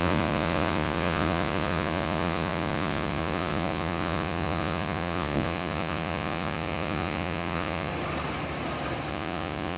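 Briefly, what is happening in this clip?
Stopped diesel passenger train's engines running steadily.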